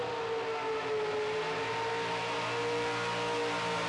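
Modified 4x4 pulling truck's engine, a Chevrolet pickup, held at steady high revs at the starting line, its pitch dipping slightly about a second in and then holding level.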